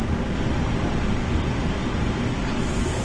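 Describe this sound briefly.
Steady low rumble inside an electric locomotive's cab running along the track.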